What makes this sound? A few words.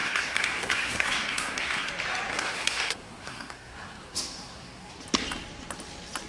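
table tennis ball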